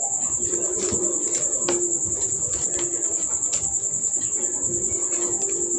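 Steady high-pitched insect trill, finely pulsing, with a few light clicks of plastic craft wire strands being handled.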